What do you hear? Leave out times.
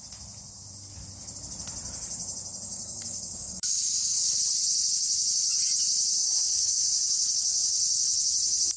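Insects chirring in a steady, high-pitched chorus.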